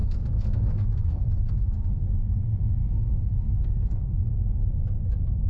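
A car driving along a rough asphalt road, heard from inside the cabin: a steady low rumble of engine and tyres, with scattered light ticks.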